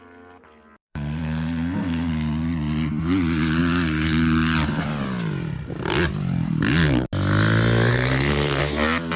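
Dirt bike engines revving, the pitch climbing and dropping as the throttle is worked. A quieter engine cuts off abruptly about a second in, and a louder dirt bike starts at once. A second abrupt switch to another revving dirt bike comes about seven seconds in.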